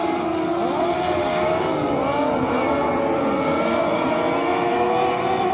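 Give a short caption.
Engines of several small coupe-bodied dirt-track race cars running a heat together. Several engine notes overlap, each rising and falling as the cars throttle up on the straights and ease off into the turns.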